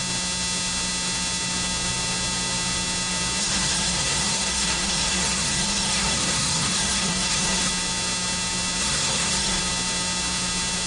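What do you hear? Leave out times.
Steady faint hiss and hum with thin, even whining tones: the electrical noise floor of tape-playback equipment with no programme sound on it.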